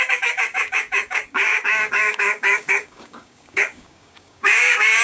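Mallard duck call blown hard in fast strings of loud, nasal quacks: a long run in the first second and a half, another string from about one and a half to three seconds, and a loud burst near the end.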